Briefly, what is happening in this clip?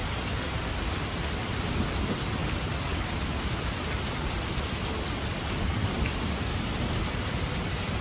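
Heavy downpour of rain falling steadily, with thunder.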